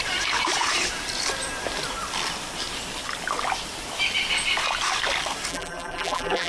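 Irregular sloshing and splashing of feet wading through the wet mud and shallow water of a flooded rice paddy, with rice seed being scattered by hand.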